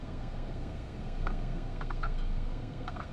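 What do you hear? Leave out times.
Steady low background rumble.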